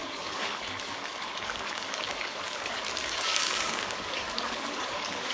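Potato finger chips deep-frying in hot oil in a karahi: a steady sizzle and crackle of bubbling oil, stirred with a wire skimmer. It grows louder about halfway through and again near the end.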